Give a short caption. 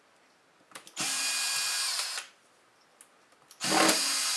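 Small clicks and knocks of metal parts and an LCD panel being handled.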